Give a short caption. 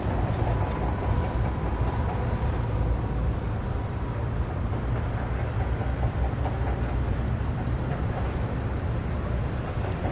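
Steady low rumble and hiss of outdoor background noise.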